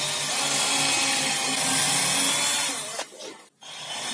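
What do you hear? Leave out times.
Cordless drill running under load up through the crosscut sled's base into its clamped wooden fence.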